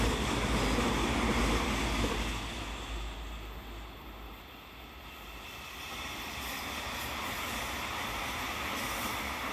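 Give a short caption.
Electric train running past a station platform.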